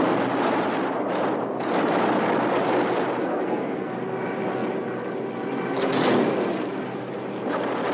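Propeller aircraft engines droning steadily, swelling louder about six seconds in.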